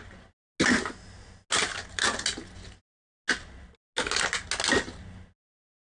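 Plastic and paper wrappers crinkling as they are crumpled and gathered up by hand, in a string of short crackly bursts.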